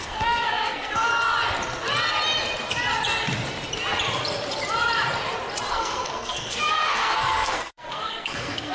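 Game sound from an indoor basketball court: basketball shoes squeaking on the hardwood floor in many short chirps, with a ball bouncing and players' voices, echoing in a large hall. The sound breaks off briefly about seven and a half seconds in, then the same kind of court noise resumes.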